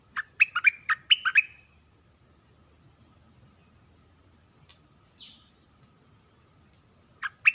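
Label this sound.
bulbul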